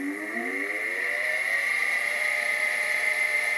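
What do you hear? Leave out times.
Rusty 230-volt ball-bearing cooling fan spinning up.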